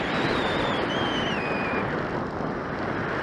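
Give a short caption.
Steady rush of airflow over the onboard camera's microphone as the RC glider soars, with a thin high whistle on top that wavers up and down in pitch and drops out now and then.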